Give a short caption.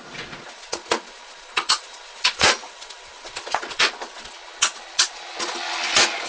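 Ski bindings and boots being worked on at a workbench: irregular sharp clicks and knocks of plastic and metal parts being handled and snapped into place, with a few louder knocks scattered through.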